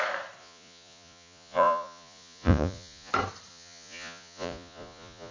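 Dishes and kitchen utensils clattering: a string of sharp knocks and clinks, with a ringing clink about two seconds in and a heavier knock just after.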